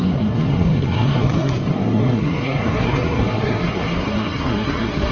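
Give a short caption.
Tow truck engine running steadily underneath.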